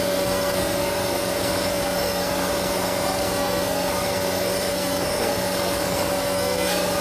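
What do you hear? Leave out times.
A machine running steadily with a constant, unchanging hum, with a few faint taps over it.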